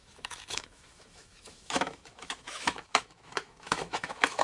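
Hands turning and handling a Casio G-Shock watch close to the microphone: an irregular string of small clicks, taps and rustles, sparse at first and much busier from about two seconds in.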